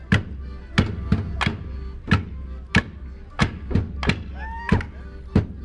St. Osyth Bosing Day Morris Dancers